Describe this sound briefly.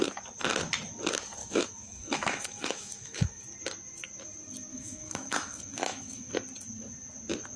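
Half-roasted grey clay crunching.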